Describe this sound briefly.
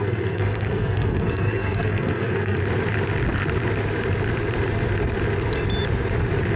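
Steady rolling noise of a road bike picked up by a handlebar-mounted camera: tyre and wind noise at riding speed.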